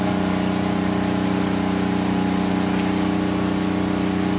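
An engine running at a constant speed, making a steady, unchanging hum.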